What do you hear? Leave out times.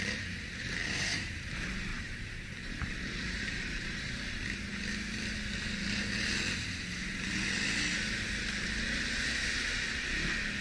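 ATV engine running while riding a trail, its pitch rising and falling as the throttle opens and eases off.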